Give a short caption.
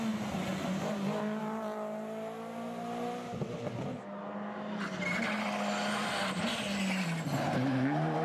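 Rally2 cars at full attack on a tarmac stage, several passing one after another. Their turbocharged four-cylinder engines rev hard, the pitch climbing through each gear and dropping sharply at every shift and lift-off.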